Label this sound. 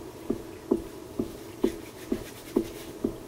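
ticking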